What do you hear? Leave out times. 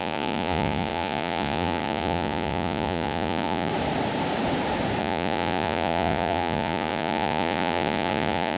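Steady wash of ocean surf mixed with wind noise on the microphone, with people's voices here and there.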